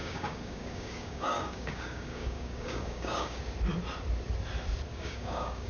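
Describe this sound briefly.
A person's uneven breathing with sniffs and gasps at irregular moments, close to the microphone in a small room.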